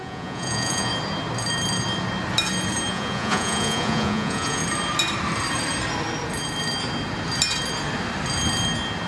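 A horn sounds briefly at the start. Then a railway track tamping machine rolls past on the rails: a steady rumble with high ringing tones that come and go, and sharp clicks every second or so.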